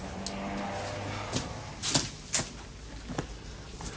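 A horse's hooves knocking about four times on a brick stable-yard floor as it shifts and steps, over a low steady hum.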